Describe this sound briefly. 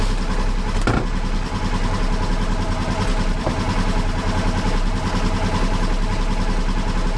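Polaris Ranger UTV engine idling steadily, left running after an oil change to check for leaks.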